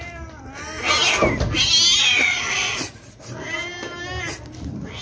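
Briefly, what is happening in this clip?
Cats fighting and yowling: about four long, wavering wails one after another.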